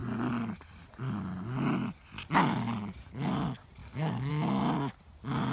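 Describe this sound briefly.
Dogs play-growling over a rope toy in a tug-of-war.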